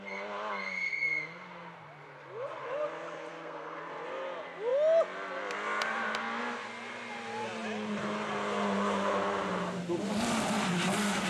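Rally car engines revving hard and shifting through the gears at full throttle, with short tyre squeals as the cars take corners; several different cars follow one another. Near the end the engine and road noise grow rougher and louder.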